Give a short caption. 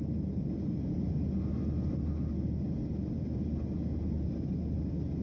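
Cabin noise inside a Boeing 737-700 climbing out after takeoff: the steady, loud, low rumble of its CFM56 turbofan engines and the airflow around the fuselage.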